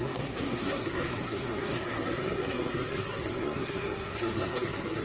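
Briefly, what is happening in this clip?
A steady low hum over constant background noise, with a few faint ticks.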